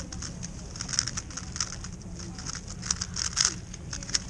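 Rapid, irregular clicking and clacking of a WRM 2021 3x3 speedcube's layers being turned at speed during a solve.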